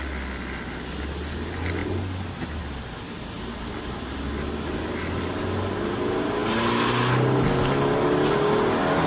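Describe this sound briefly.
Suzuki SX4's four-cylinder engine heard from inside the cabin.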